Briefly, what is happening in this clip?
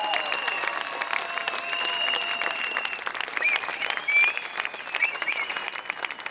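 Crowd applauding.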